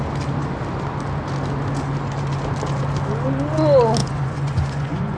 Mountain blvd. Oakland - Silence of the goats
rule Nr.1 is - ..If you do show up in front of a goat with the sound recorder, she/he will remain silent .!!!
Alameda County, California, United States of America, 26 March, ~06:00